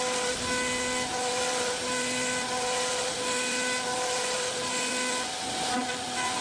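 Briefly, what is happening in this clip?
CNC wood-carving router cutting a door panel.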